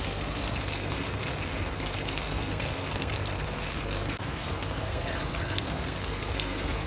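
Eggplant omelette frying in hot oil in a pan: a steady sizzle full of fine crackles that cuts off suddenly near the end.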